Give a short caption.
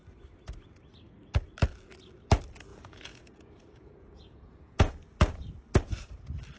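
Claw hammer striking during an asphalt shingle repair.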